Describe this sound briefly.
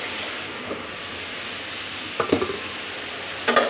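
Mixed vegetables and egg sizzling steadily as they fry in a pan, stirred with about eight short, irregular scrapes against the pan.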